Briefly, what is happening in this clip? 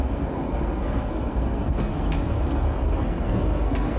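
Tap water running into a stainless steel sink while a steel plate is scrubbed and rinsed under the stream, over a steady low rumble.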